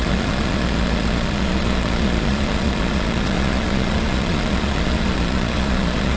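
Case TV450B compact track loader's diesel engine running steadily, heard close up from the machine itself, with an even hum that does not change.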